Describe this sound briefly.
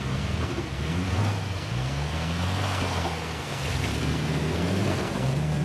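Engines of custom-built off-road mud buggies revving hard, the pitch climbing and dropping again and again as the wheels churn through deep mud.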